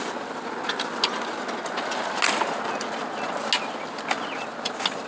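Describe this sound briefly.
Chickens pecking at feed in a bowl: scattered, irregular sharp taps over a low background.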